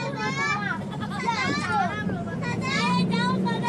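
High-pitched children's voices calling out and chattering inside a moving bus, over the steady drone of the bus engine.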